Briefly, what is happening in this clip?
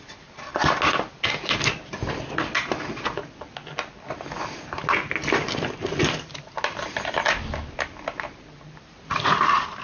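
Thin clear plastic and plastic seashells being handled and pressed together.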